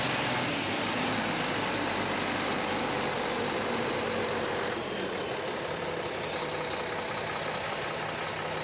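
Mack E7 inline-six diesel of a Mack CH613 truck idling steadily, a low even drone; its sound shifts slightly about five seconds in.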